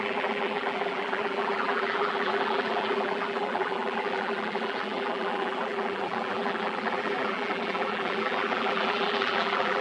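Train approaching from a distance: a steady engine drone with a low hum, growing slightly louder.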